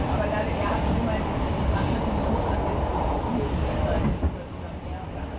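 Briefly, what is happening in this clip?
Hamburg S-Bahn class 472 electric multiple unit running at speed, heard from inside the carriage.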